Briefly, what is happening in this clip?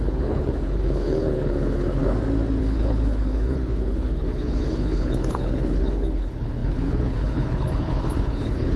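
Sport-bike engines running in slow city traffic, heard from on board one of the bikes. The engine pitch rises and falls with the throttle over a steady low rumble.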